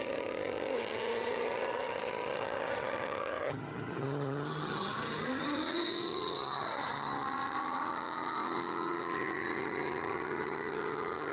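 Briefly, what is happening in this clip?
Several performance cars accelerating hard one after another, among them an Audi TT RS and a BMW M3. Each engine climbs in pitch through the revs, drops sharply at each upshift and climbs again, with short breaks between the cars.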